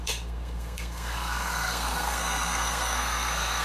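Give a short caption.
Heat gun blowing hot air over freshly poured epoxy resin: a steady rush of air with a faint whine.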